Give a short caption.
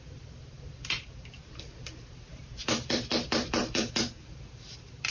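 Makeup cases and tools being handled and set down: scattered clicks and knocks.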